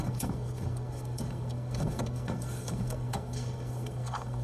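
Light, irregular clicks and knocks of a molded intake airbox, hoses and cables being handled and seated in an engine bay, over a steady low hum.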